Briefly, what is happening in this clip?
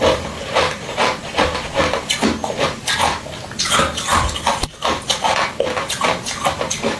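Close-miked eating sounds: wet chewing, smacking and slurping of soft jelly, a quick run of squelches and clicks.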